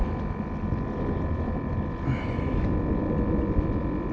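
Wind buffeting the microphone, a steady low rumble, with a faint steady high-pitched whine underneath.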